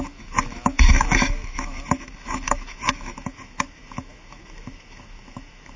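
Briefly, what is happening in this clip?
Irregular knocks, clicks and low wind rumble picked up by a body-worn GoPro's microphone as the wearer walks and moves.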